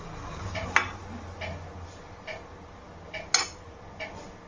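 Soft, regular ticking, a little faster than once a second, over a low steady hum, with two sharp clicks about one second and three and a half seconds in.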